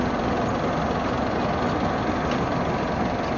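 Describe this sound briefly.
Small Vietnamese-built rice combine harvester running steadily as it works through the paddy.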